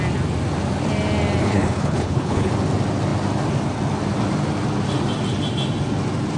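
Electric sugarcane juice press running steadily, its steel rollers crushing cane stalks, over the steady noise of street traffic.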